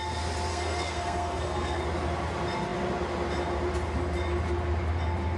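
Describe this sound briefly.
Amtrak GE Genesis diesel locomotive sounding its horn as it runs into the station: several long blasts.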